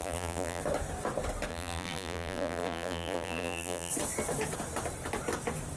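Young chickens pecking grower feed from a dish: a rapid, irregular patter of small beak taps and clicks.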